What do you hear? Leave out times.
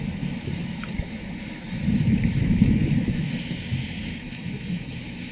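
Muffled underwater noise heard through a camera's waterproof housing.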